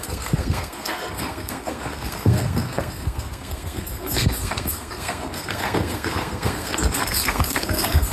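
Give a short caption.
A ridden horse's hooves thudding in a running beat on sandy arena footing as it lopes.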